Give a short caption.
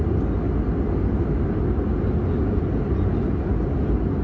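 Steady cabin noise of an Airbus A321neo airliner in flight: an even roar of engines and airflow, heaviest in the low range.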